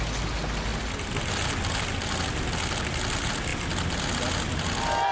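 Steady outdoor ambience: a low rumble of wind on the microphone under indistinct crowd voices.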